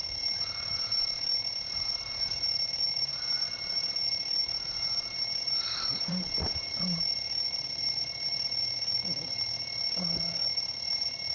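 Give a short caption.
Twin-bell mechanical alarm clock ringing loudly and without a break.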